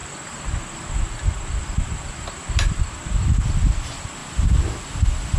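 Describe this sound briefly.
Dull knocks and handling noise from hands working on a single-cylinder Briggs & Stratton engine.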